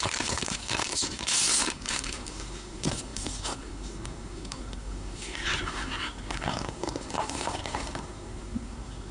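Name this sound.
packaging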